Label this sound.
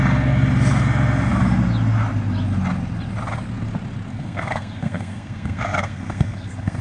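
vehicle engine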